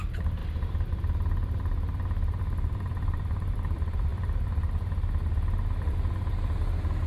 中正路69號, Nanzhuang Township - heavy locomotives
Next to the road, Holiday early morning, Very heavy locomotives on this highway, Binaural recordings, Sony PCM D100+ Soundman OKM II